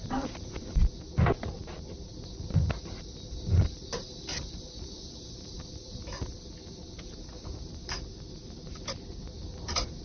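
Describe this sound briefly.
Household handling noise as clothes are put away in a closet: scattered knocks and clicks from dresser drawers and hangers, with cloth rustling, over a faint steady hiss.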